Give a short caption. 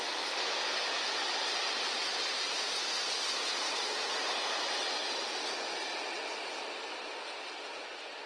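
Freight train of tank wagons passing at speed.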